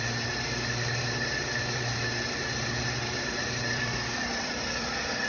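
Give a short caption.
Steady background hiss with a low electrical-sounding hum and a thin high whine underneath. There are no distinct events, voices or footsteps.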